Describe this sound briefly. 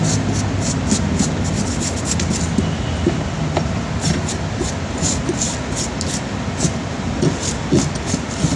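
A small stiff brush scrubbing dirt off an electric fan motor's stator windings and core in quick, repeated strokes.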